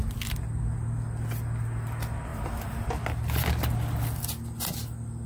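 A plastic blister pack being pulled open and peeled off its cardboard backing, giving crinkles and a few sharp snaps, the sharpest about five seconds in. A steady low hum runs underneath.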